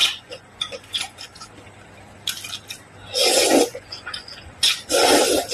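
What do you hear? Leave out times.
Chopsticks and a metal spoon clinking against a glass bowl as noodles are stirred and lifted in broth.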